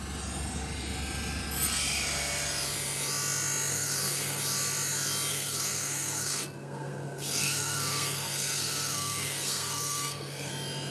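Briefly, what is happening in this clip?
Steel knife blade being ground on a large motor-driven grinding wheel: a steady hiss of steel against the abrasive over the motor's constant hum.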